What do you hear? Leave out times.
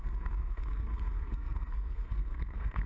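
Steady low rumble of wind and ride vibration picked up by a GoPro HD Hero mounted on a mountain bike's handlebar as the bike rolls down a gravel track and onto wet pavement.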